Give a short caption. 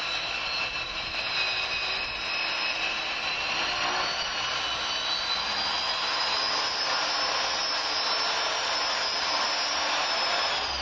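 Corded power tool's motor running continuously as it cuts into wooden window trim, its high whine dipping in pitch now and then and coming back up.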